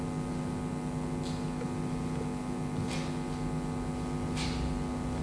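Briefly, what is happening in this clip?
Steady electrical mains hum, several even tones held without change.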